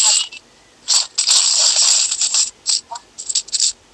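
Loud scraping, hissing noise on a handheld phone's microphone, in two stretches of about half a second and one and a half seconds, followed by a run of short clicks.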